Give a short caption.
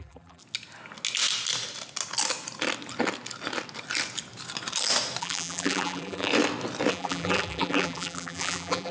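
Close-miked chewing and crunching of tortilla chips dipped in instant cup noodles.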